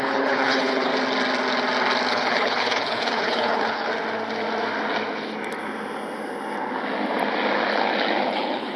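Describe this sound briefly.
Formation of Spitfires and Hurricanes flying over, their V12 piston aero engines running together in a steady drone.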